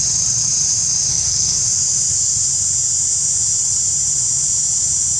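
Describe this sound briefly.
Insect chorus: a steady, high buzzing that shifts slightly in pitch a few times, with a low steady rumble underneath.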